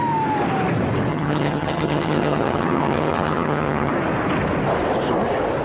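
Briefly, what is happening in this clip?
A steady, loud roaring rumble.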